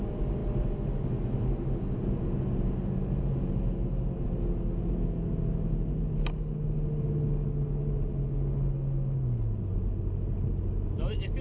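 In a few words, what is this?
car engine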